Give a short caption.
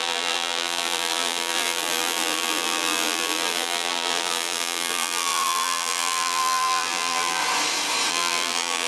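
Table saw running with a steady hum, its blade cutting spruce boards pushed through on a crosscut sled several times; the whine drops and recovers with each cut as the wood loads the blade.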